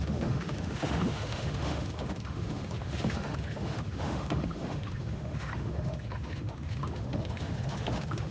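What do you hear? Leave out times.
Sea water lapping against the side of an outrigger fishing boat, with wind on the microphone and scattered small knocks of the boat's wooden fittings.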